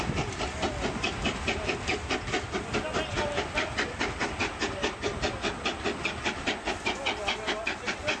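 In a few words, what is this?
steam train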